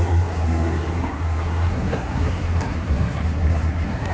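Road vehicle driving: a steady low rumble with faint noise above it.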